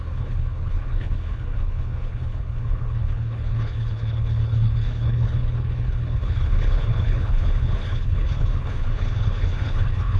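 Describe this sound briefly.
Motorcycle engine running steadily as the bike rides at town speed, heard from a bike-mounted camera with wind rumble on the microphone.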